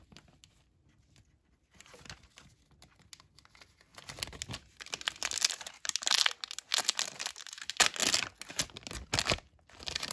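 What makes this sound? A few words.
plastic bag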